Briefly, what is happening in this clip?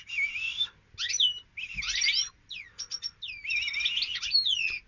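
Caged European goldfinch and canary singing.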